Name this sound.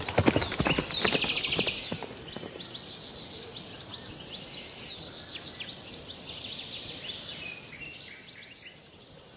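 toy horse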